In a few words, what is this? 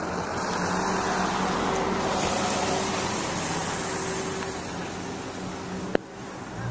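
car engine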